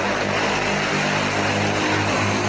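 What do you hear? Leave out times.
The propellers of a multirotor agricultural spray drone run steadily as it hovers low, a continuous buzzing hum.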